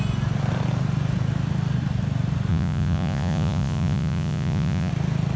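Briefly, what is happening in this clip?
Motor scooter engines running steadily in a pack of motorbikes riding through city traffic, heard as a continuous low hum from a moving bike, with a couple of brief high-pitched tones.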